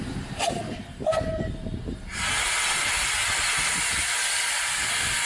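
Steam rack locomotive: a low running rumble and two sharp metallic clanks about a second in, then from about two seconds in a steady hiss of steam venting from the engine.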